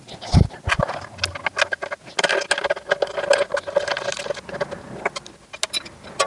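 Handling noise of an antenna matching box and its aluminium mounting bracket being fitted against a metal antenna mast: one dull thump about half a second in, then a run of light clicks, taps and rustling of metal parts.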